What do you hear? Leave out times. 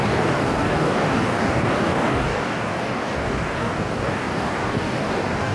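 Ocean surf washing and breaking, a continuous rushing noise that swells and eases.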